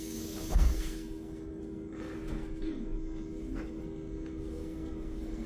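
Cabin of a Solaris Urbino 9 IV LE Electric bus under way: a steady electric hum with road noise. About half a second in comes a single loud knock from the bus body, and a hiss cuts off just after it.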